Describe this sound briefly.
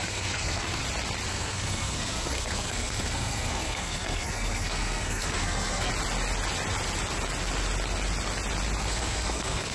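Steady rain falling on a wet road, an even hiss with a low rumble underneath.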